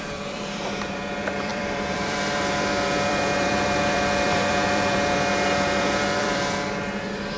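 A steady hum, with the noise of a passing vehicle swelling over several seconds and fading away.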